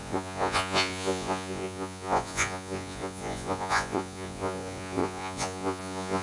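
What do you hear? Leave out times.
A person chewing a mouthful of grilled Hanwoo beef chuck flap (salchisal), quiet wet smacks and clicks of the mouth picked up close by a clip-on microphone.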